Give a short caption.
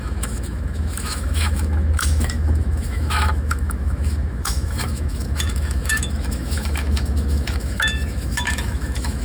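Scattered small clicks and rattles of wiring-harness connectors and wires being handled and pushed onto an automatic transmission's valve-body solenoids, over a low steady hum.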